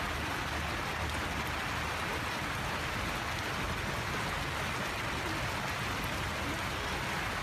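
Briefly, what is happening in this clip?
Steady rain falling on the shallow standing water of a flooded rice paddy, an even, unbroken hiss.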